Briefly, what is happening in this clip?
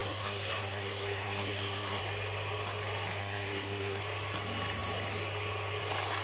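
Wood lathe running with a steady low hum while sandpaper is held against the spinning wooden spindle, a continuous rasping rub.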